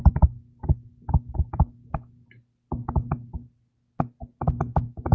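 A stylus tapping and clicking on a tablet's touchscreen during handwriting. It gives clusters of quick light ticks, one burst per letter or stroke, with short pauses between them.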